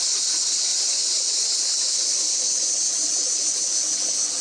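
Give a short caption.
Dense, steady high-pitched insect chorus droning without a break.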